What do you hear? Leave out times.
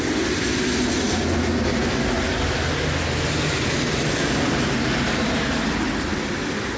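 Heavy rain falling steadily.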